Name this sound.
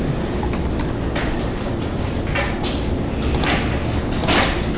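computer mouse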